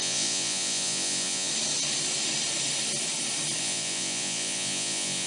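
Hot air rework station blowing at 50% airflow, a steady hiss of air, as it heats a surface-mount capacitor on a laptop motherboard to desolder it.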